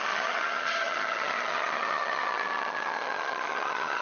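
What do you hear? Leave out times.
Fire engine siren wailing in long, slow glides.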